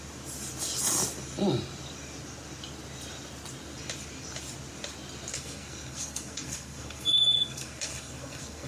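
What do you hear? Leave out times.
A person eating ramen noodles with chopsticks.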